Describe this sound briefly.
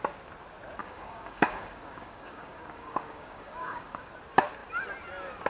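Tennis rackets striking the ball during a rally.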